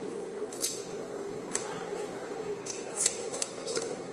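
Adhesive foam dots and their backing sheet being handled: a few short, crisp ticks and crackles as the dots are picked and peeled off and pressed into a stack. A faint steady hum runs underneath.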